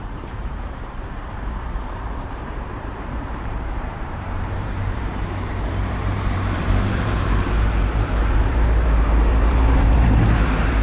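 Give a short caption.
Road traffic noise.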